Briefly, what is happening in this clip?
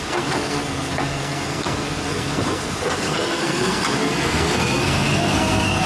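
Side-loading garbage truck's diesel engine running.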